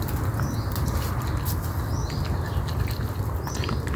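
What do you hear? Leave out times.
A doe chewing and crunching food right at the microphone, a steady run of small, irregular crunches.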